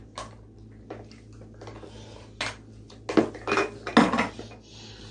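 Light tableware clatter during a meal: plastic cups, dishes and food containers knocked and set down on a table. Small clicks early on, then a few louder knocks past the middle.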